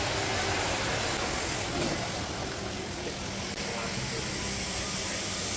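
Steady background noise of a large indoor hall: an even rush with a low hum and faint voices in the distance.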